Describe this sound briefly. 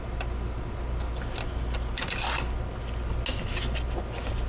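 Small steel bolts clinking and clicking as they are handled and started into an engine timing cover.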